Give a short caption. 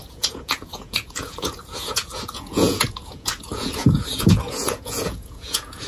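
Close-up eating sounds of two people eating rice and pork curry with their hands: irregular wet chewing and lip smacking, with fingers mixing rice on steel plates.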